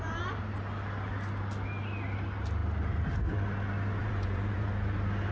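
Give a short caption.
Outdoor urban ambience: a steady low hum under an even background noise.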